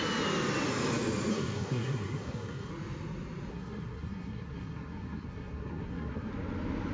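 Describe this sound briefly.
Airbus A319 jet engines at takeoff thrust as the airliner lifts off and climbs away.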